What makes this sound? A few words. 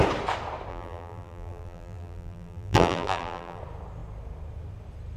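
gunshot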